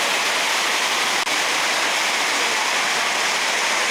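Whitewater of a rocky river cascade rushing steadily over a natural rock slide, a loud, even sound of fast-flowing water.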